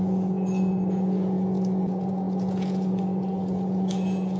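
A steady, even mechanical hum at one constant pitch. A few short clicks and scrapes sound over it, about a second in and again near the end.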